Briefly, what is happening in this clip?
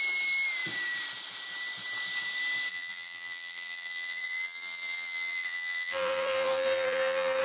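Chuboor cordless handheld vacuum switched on and sucking cat hair from a rug. Its motor whine rises as it spins up.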